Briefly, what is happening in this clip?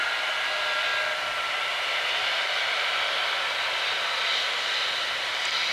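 Airbus A321neo turbofan engines running at taxi power: a steady rushing whine.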